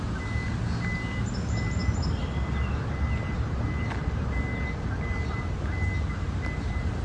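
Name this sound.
reversing alarm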